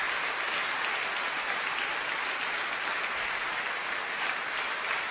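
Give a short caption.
Audience applause: dense, steady clapping that slowly grows quieter.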